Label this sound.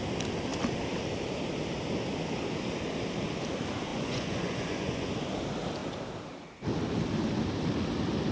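rushing water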